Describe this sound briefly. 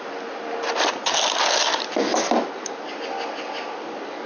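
Cardboard perfume gift box being opened by hand: several spells of paper and cardboard rustling from the box and its tissue wrapping, with sharp knocks and clicks of the lid and box between them.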